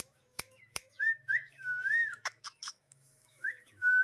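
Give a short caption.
Indian ringneck parakeet whistling a run of short, wavering notes that swoop up and down, in several phrases.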